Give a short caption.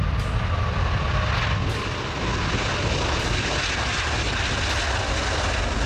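Airbus Beluga XL's twin Rolls-Royce Trent 700 turbofan engines running steadily as the jet rolls along the runway.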